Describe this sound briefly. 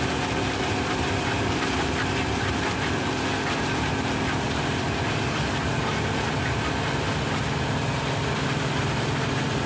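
Self-propelled sweet corn harvester running steadily as it works: a constant low engine hum with several steady whining tones from the machinery above it.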